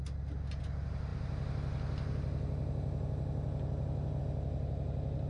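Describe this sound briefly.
Tow truck engine running steadily with a deep drone.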